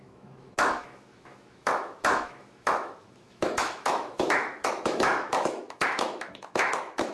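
Hands clapping in a slow clap: single sharp claps about a second apart, then speeding up to three or four claps a second from about three and a half seconds in, each with a short echo.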